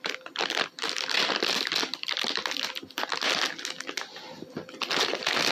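Plastic Happy Meal toy bag crinkling and tearing as it is cut and pulled open, in several bursts of rustling with sharp clicks.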